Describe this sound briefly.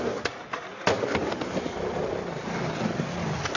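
Skateboard wheels rolling over plywood ramps, with several sharp clacks of the board popping, hitting the ramp edge and landing.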